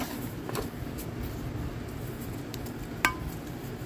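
Light handling noises as a light is moved around over a cylinder head, with one sharp, ringing metallic clink about three seconds in, over a steady low hum.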